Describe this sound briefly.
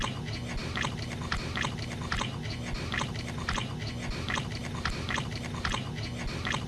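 A man chewing gabagool (sliced capicola) with his mouth closed, the chews coming in a steady, even rhythm over a faint low hum.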